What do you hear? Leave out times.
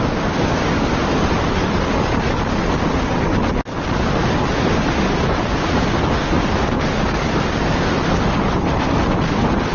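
Wind rushing over the microphone held outside a moving passenger train, mixed with the train's steady running noise on the rails.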